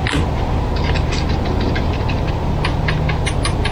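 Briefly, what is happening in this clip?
Small paintbrush dabbing paint through a stencil onto a weathered driftwood plank.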